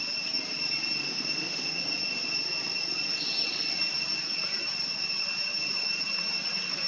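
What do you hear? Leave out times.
A steady high-pitched whine that holds one pitch throughout, over a constant rushing background.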